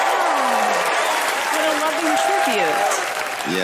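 Studio audience applauding, with shouted cheers over the clapping. The applause eases near the end as a man starts speaking.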